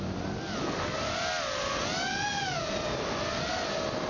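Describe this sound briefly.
FPV quadcopter's electric motors and propellers whining.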